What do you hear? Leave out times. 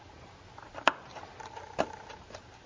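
Plastic ignition-coil wiring connectors and harness being handled and pushed onto the coils.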